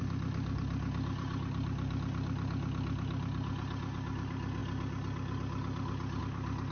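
Tractor engine running steadily at an even pace, with a low, rapid pulse.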